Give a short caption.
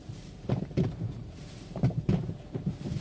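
Car wash running on a car: water drumming on the body as a dense low rumble with frequent sharp slaps.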